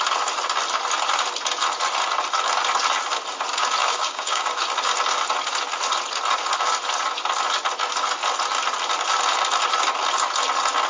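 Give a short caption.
Water running from a drainpipe outlet and splattering into a puddle: a steady, dense patter of small splashes.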